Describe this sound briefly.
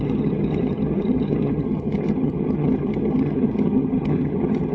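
Honda dirt bike engine running at speed on a desert trail.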